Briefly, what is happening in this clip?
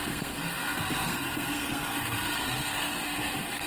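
Steady, muffled underwater rumble and hiss picked up by a submerged camera, with a few faint ticks.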